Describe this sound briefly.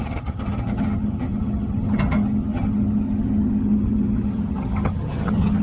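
Jeep Wrangler JK's engine running at steady revs as it crawls up a rock ledge.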